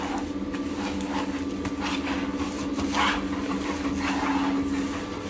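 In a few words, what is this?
shower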